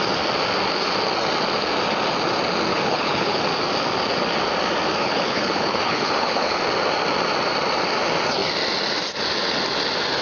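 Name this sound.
torch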